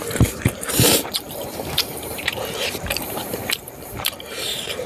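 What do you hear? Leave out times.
Close, wet chewing and lip-smacking of a mouthful of smoked pork and rice.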